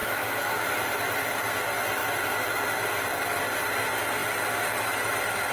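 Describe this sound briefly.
Metal lathe running while a carbide-insert parting-off tool cuts through a spinning metal bar: a steady machine drone with thin high ringing tones from the cut, one sliding slowly down early on and another stopping suddenly later.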